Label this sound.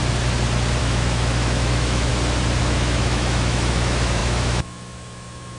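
static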